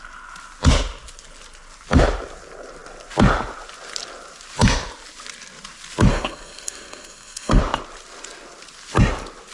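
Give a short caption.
Axe chopping into wood, sharp single blows.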